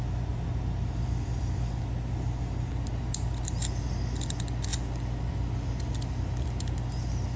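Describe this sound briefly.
Steady low machine hum throughout, with scattered light metallic clicks as a flat steel trial key is turned and worked in a small brass antique lever lock, feeling for which levers lift.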